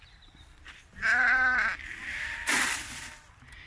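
A lamb bleating once, a wavering call just under a second long, about a second in, followed by a brief rustling noise.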